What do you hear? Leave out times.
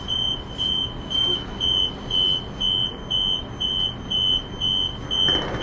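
Door-closing warning on a Transperth Bombardier B-series electric train.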